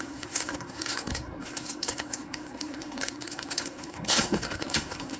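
Basketball trading cards being flipped through by hand: a run of light, irregular clicks as the card edges slide and snap past one another, with a louder rustle about four seconds in.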